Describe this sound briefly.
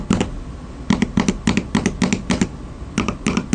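Mechanical keyboard switches in an Akko x MonsGeek switch tester, fitted with clear keycaps, pressed by finger.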